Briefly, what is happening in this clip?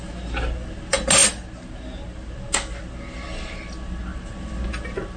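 Steel ruler clattering as it is set down on the workbench and laid against the aluminium bed plate.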